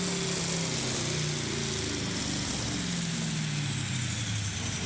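Turbocharged Ford Coyote 5.0 V8 in a Mustang GT running on a chassis dyno at low revs, its pitch wandering and sinking, over a constant loud rush of noise. A faint high whine falls slowly throughout.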